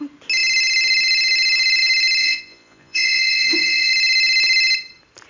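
Telephone ringing twice, each ring a steady tone about two seconds long with a short pause between.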